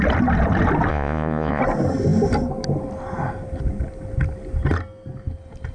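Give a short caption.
Scuba diver breathing through a regulator underwater.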